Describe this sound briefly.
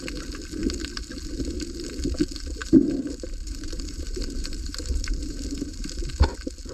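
Muffled underwater water noise from a camera in its housing: a low, churning gurgle with scattered knocks and bumps.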